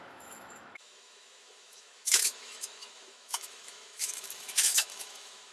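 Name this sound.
pepper grinder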